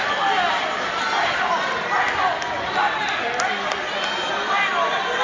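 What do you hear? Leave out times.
Spectators in a gym shouting and cheering over one another throughout.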